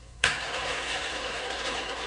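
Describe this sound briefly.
Wing flap servos of an E-flite Beaver 25e RC plane whining as they drive the flaps down.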